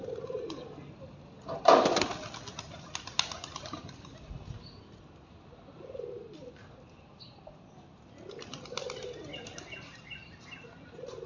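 Feral pigeons' wings clapping and fluttering as birds take off and flutter about: a loud burst about one and a half seconds in, another about eight and a half seconds in, with soft low pigeon coos in between.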